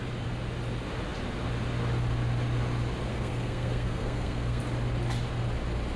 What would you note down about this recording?
Rest in the market, Traffic sound, Walk through the market